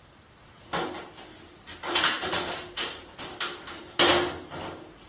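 Light sheet-metal shelving being handled and worked: a string of clanks, knocks and short scraping rattles, the loudest about four seconds in.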